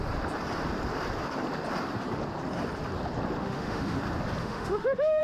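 Shallow surf washing and splashing as a shark is let back into the water, with wind on the microphone. Near the end a person lets out a long, high whoop that breaks once and then falls in pitch.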